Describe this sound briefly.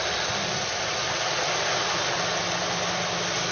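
Motor yacht under way: a steady low engine drone beneath a constant rush of water and wind noise.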